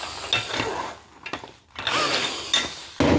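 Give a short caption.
Corded electric drill spinning an abrasive wheel on a long shaft through a Pontiac 400 block's camshaft tunnel, grinding a chamfer on the edge of a cam bearing bore.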